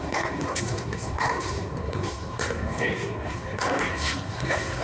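Pickleball paddles hitting the plastic ball back and forth in a rally: four sharp pops, roughly a second apart.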